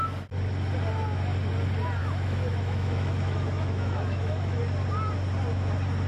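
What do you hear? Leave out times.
Scissor lift's motion alarm beeping at a steady, even pace over a loud low engine drone.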